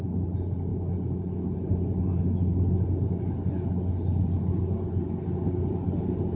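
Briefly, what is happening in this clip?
Steady low drone of a Bombardier Q400 turboprop heard inside the passenger cabin in flight: the propeller and engine hum of its Pratt & Whitney PW150A engines turning six-bladed propellers, holding an even pitch.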